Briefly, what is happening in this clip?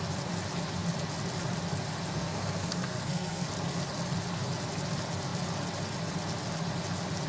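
Steady low hum with an even hiss over it, unchanging throughout, in a kitchen where a pot of chicken adobo simmers on a low flame.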